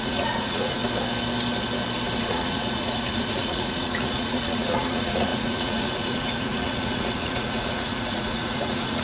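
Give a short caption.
Reef aquarium equipment running steadily: the hum of circulation pumps over a constant wash of moving, splashing water, with a few faint ticks.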